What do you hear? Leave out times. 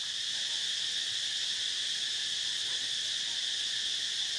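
Steady, high-pitched drone of an outdoor insect chorus, unbroken throughout.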